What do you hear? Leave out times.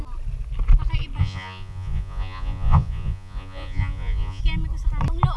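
Indistinct voices chatting over a steady low rumble, with a few sharp knocks, heard from a small boat on a lagoon.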